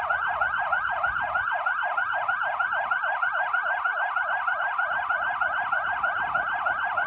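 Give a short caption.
Fire engines' sirens sounding together in a fast, repeating up-sweeping wail. They are sounded in commemoration, not on an emergency call.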